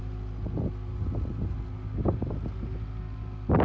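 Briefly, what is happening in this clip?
Case 410 skid steer's diesel engine running steadily as the machine drives about and raises its bucket.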